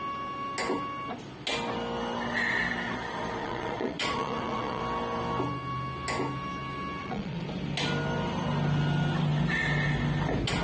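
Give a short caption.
Mindray BC-2600 hematology analyzer running its startup tubing test: its internal mechanism whirs steadily.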